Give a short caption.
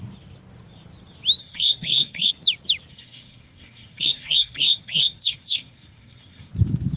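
Cinereous tit (gelatik batu) singing loudly in repeated bursts, each a rapid string of six to eight high, sharp, falling whistled notes.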